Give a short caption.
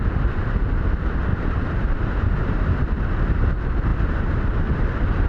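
Steady rush of wind over the onboard camera's microphone of a Blitz RC Super Skysurfer model glider in flight, with a low rumble underneath. The electric motor is drawing little power, so the plane is close to gliding.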